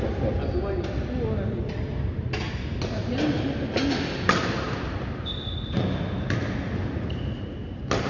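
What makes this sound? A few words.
badminton racket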